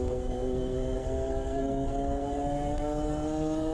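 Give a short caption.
Yamaha RX-King's two-stroke single-cylinder engine through a B2M racing exhaust, under way.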